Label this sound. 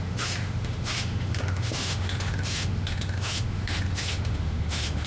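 spray can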